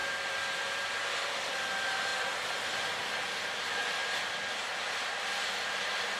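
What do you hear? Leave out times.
John Deere X9 1100 combine harvester running steadily under load while harvesting wheat: a continuous machine drone and rush with a few steady whining tones.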